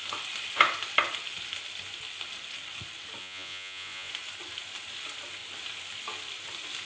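Chopped onions sizzling in hot oil in a stainless steel pan as they are stirred with a spoon, sautéing until translucent. The spoon knocks sharply against the pan twice about half a second in, with a few lighter taps later.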